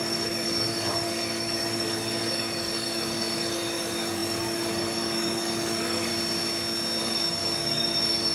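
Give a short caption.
Dah Lih MCV 720BA vertical machining centre running under power: a steady whirring with a constant high whine.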